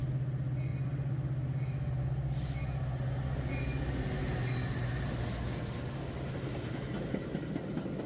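Metra commuter train braking into a station. The diesel locomotive's steady engine drone builds as it approaches and passes close by, then gives way to the rumble and clatter of bilevel coach wheels, with a faint high brake squeal.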